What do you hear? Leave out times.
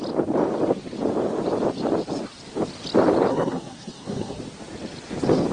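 Wind buffeting the camera microphone in irregular gusts.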